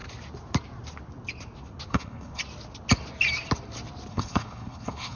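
Basketball being dribbled on an outdoor asphalt court, a handful of irregularly spaced bounces, with players' sneakers shuffling and scuffing on the court.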